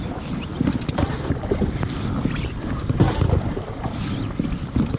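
Wind buffeting the microphone aboard a john boat being paddled by hand, with a few splashy paddle strokes in the water. No motor is running: the trolling motor's battery has gone dead.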